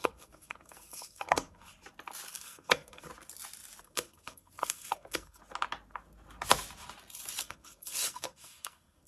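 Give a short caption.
Paper sleeve packaging of a Hobonichi Techo planner being handled and torn open by hand: irregular paper crinkling and rustling with sharp crackles and tearing, in uneven bursts with short pauses.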